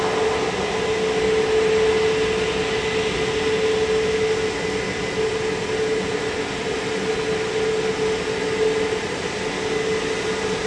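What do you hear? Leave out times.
Christ Aquatus Prime rollover car wash's drying blowers running as the gantry passes its roof dryer nozzle over the vehicle. The blowers give a steady rushing sound with a hum and a faint high whine.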